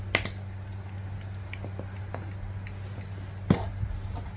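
Plastic flip-top lid of a formula-milk tin being opened: small clicks and ticks as the tamper seal is picked and torn, then a sharp click as the hinged lid snaps open near the end.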